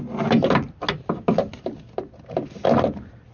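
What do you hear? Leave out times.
Metal door check arm being fed through the opening in a car door, clicking, scraping and knocking against the door's sheet metal in an irregular series.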